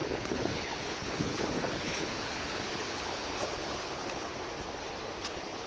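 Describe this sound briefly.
Steady outdoor hiss of wind on a handheld phone's microphone, with a few faint, scattered clicks.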